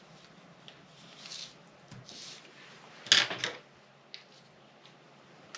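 Light handling sounds of pattern drafting on a table: soft scraping, a few small clicks, and one sharper knock about three and a half seconds in.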